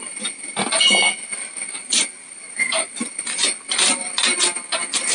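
Knife cutting shallots over a stainless steel mixer-grinder jar: irregular sharp clicks and taps as the blade cuts through and the slices drop into the steel jar.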